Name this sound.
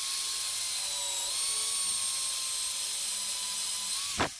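electric drill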